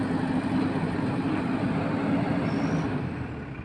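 JCB backhoe loader's diesel engine running steadily and loudly, easing off slightly near the end.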